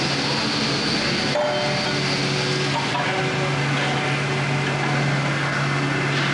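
Steady workshop hum with a couple of light metal knocks, about a second and a half and three seconds in, as a steel crossmember is fitted by hand into the truck frame's tabs.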